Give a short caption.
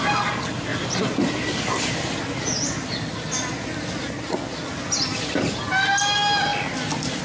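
A macaque and kittens scuffling on concrete.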